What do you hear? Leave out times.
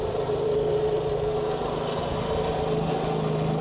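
Briggs & Stratton 3 hp single-cylinder engine on a Toro Power Handle reel mower running steadily while it drives the self-propelled mower.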